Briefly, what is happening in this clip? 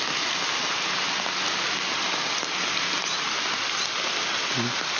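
Steady rain falling on forest foliage, an even hiss with scattered drip ticks.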